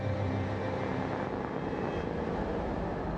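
Dark ambient score closing a horror story: low sustained drone tones that die away about one and a half seconds in, leaving a steady low rumbling wash.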